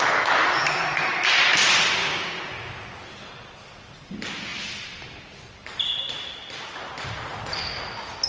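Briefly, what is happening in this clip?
Table tennis balls giving scattered sharp clicks with short high pings in an echoing sports hall, under a background of voices between rallies.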